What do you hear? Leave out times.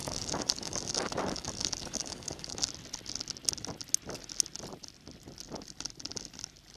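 Bicycle riding over a dirt and gravel trail: tyres crunching on loose stones, with the bike and its mounted camera rattling over bumps.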